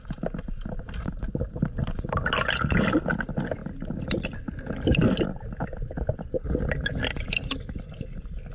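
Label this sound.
underwater water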